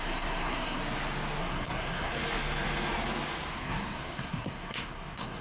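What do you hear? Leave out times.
Small, irregular metal clicks and taps: a precision screwdriver and tweezers working the tiny frame screws of a smartphone, with screws set down on a silicone repair mat.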